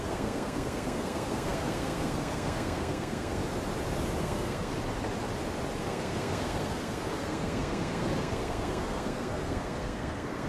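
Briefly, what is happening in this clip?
Storm ambience of steady wind, rain and surf washing in, swelling gently in and out.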